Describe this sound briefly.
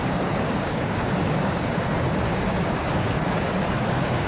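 Small, fast-flowing creek rushing and churning over rocks in a narrow channel.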